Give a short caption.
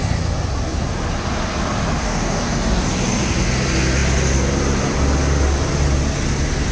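Steady rumble and hiss of road traffic passing on a city street.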